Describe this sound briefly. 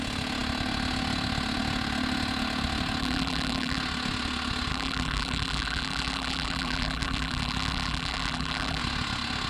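Bosch cordless half-inch impact wrench hammering on a seized suspension-arm bush nut, whose sleeve the owner reckons is corroded into the bush.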